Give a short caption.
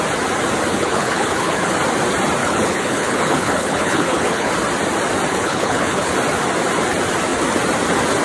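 Muddy floodwater of a swollen river rushing steadily over a shallow crossing.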